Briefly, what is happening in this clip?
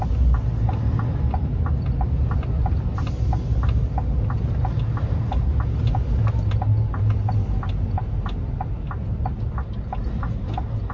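Lorry engine and road noise heard from inside the cab while driving, a steady low rumble.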